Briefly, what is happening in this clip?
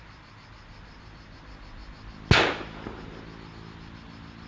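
A faint, steady hum from a distant airliner's jet engines on final approach, with insects chirping.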